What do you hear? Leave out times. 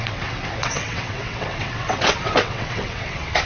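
Outdoor background: a steady low rumble.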